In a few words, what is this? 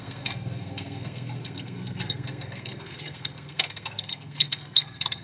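ratchet wrench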